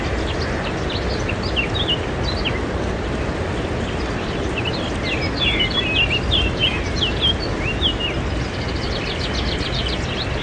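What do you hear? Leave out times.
Small birds chirping and trilling in short, scattered calls over a steady background of outdoor noise.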